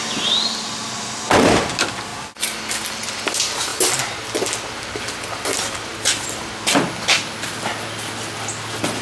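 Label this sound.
car door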